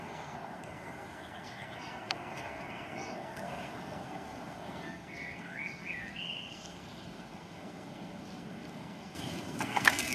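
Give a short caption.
Outdoor ambience with birds chirping over a steady background hum.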